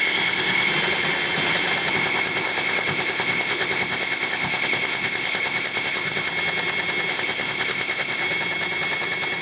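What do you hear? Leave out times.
Usha Janome Excella electric sewing machine running and stitching fabric.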